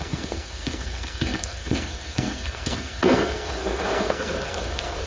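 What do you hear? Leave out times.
Sleet (ice pellets) falling with a steady crackling patter.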